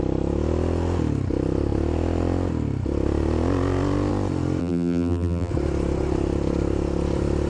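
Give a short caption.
Yamaha Raptor 700 ATV's single-cylinder four-stroke engine running at trail speed.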